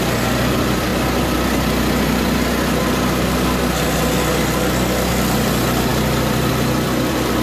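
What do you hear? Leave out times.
Woodland Mills HM122 portable band sawmill's gas engine idling.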